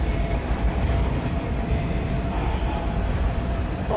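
A Kintetsu electric train rolling slowly through station pointwork, a steady low rumble with a faint held tone above it.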